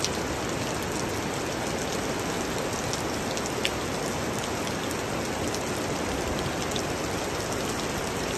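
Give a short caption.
Steady rain falling, with an odd single drop ticking out a little louder now and then.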